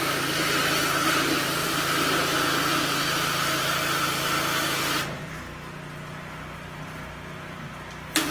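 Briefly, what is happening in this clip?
Hot-water pressure washer flushing an engine block's water jackets at 3,500 psi through a needle-nose wand. The pump hums steadily, and the spray hisses in long blasts.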